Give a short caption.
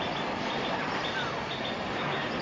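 Electric multiple unit train running on the line at a distance: a steady wash of wheel and track noise with faint scattered clicks.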